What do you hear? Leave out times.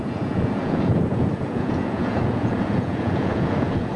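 Class 58 diesel-electric locomotive moving past, its diesel engine running steadily under the noise of wheels on the track.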